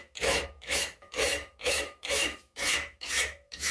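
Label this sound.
file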